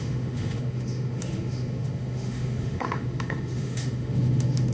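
Peeled garlic cloves being handled on a plate: scattered small clicks, with one sharper tap about three seconds in as a clove is set down. A steady low hum runs underneath.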